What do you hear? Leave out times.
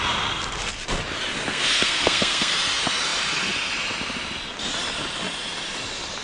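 Snapper fillets sizzling in a hot frying pan.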